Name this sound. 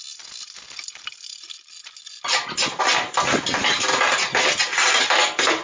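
shovel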